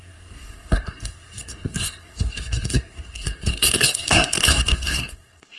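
Crispy air-fried chicken skin crunching and crackling as a fork tears into it: a run of irregular crunches, the loudest about three and a half seconds in. The sound cuts off suddenly near the end.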